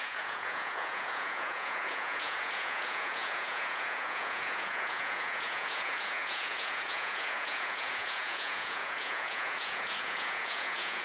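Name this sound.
audience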